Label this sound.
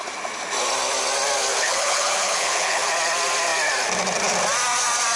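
electric skateboard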